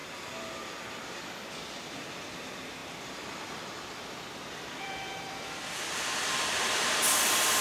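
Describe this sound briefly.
A 700 series Shinkansen train arriving at a station platform.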